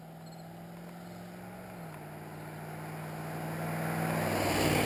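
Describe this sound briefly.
Pickup truck driving past.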